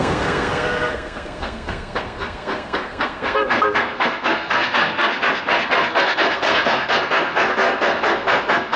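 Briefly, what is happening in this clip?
Georgetown Loop Railroad's No. 40 steam locomotive heard from its cab.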